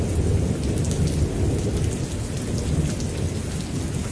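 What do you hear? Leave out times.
Steady heavy rain with thunder.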